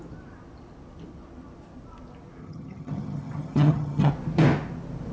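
Milk poured from a carton over ice cubes in a glass, faint. About three and a half seconds in, three short clunks in quick succession as the portafilter is handled at the espresso machine's group head.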